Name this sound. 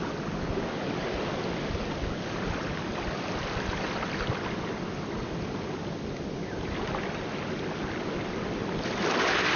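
waves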